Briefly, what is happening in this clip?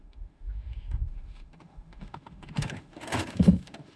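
Scattered light clicks and knocks, irregular.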